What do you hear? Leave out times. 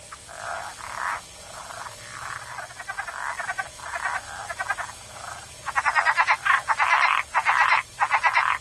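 Frogs calling.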